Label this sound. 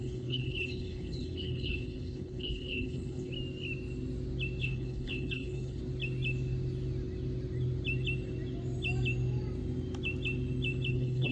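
bird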